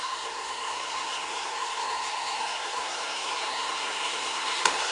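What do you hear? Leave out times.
Old-model iRobot Roomba robot vacuum running on carpet: a steady motor whine whose pitch sags for a moment several times, with a few sharp clicks.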